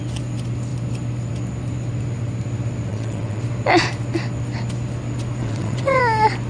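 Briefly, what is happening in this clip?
Two brief high-pitched calls.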